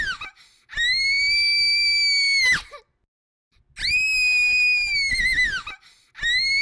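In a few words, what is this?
scream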